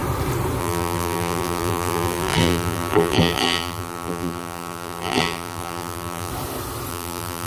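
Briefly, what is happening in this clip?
Vegetable stock bubbling steadily in a cooking pot on the stove.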